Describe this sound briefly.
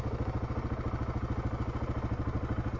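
Yamaha Grizzly 700 ATV's single-cylinder four-stroke engine running on the throttle.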